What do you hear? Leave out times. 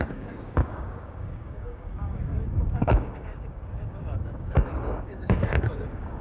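Battlefield gunfire and explosions.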